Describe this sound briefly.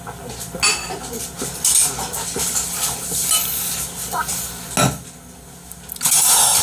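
Clinks and knocks of dishes and cutlery in scattered light clicks.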